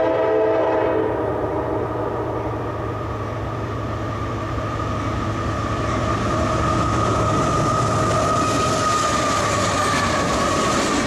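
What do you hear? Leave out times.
Diesel-hauled freight train approaching, with a low engine rumble building.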